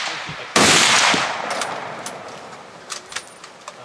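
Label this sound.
rifle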